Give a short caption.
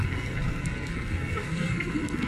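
Underwater ambience picked up by a dive camera: a steady low rumble and hiss.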